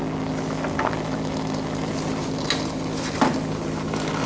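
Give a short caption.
A steel transmission cooler line being worked free of its fitting: a few scattered light clicks and taps.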